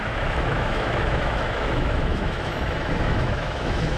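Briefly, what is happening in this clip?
Jeep driving along a rough track: the engine runs with a steady low rumble under constant road noise.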